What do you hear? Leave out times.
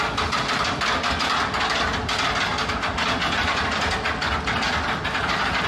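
Rollercoaster cars being pulled up the lift hill, clacking rapidly and steadily along the track.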